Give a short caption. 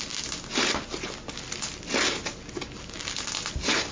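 Snow fizz slime being stretched, folded and squeezed by hand, giving irregular crackling and popping.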